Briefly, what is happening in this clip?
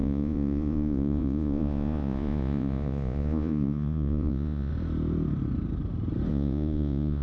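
Four-stroke dirt bike engine running at road speed.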